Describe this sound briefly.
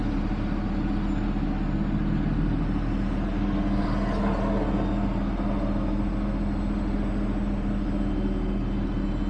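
Peterbilt 389 semi truck's diesel engine running steadily at low speed, a constant low drone.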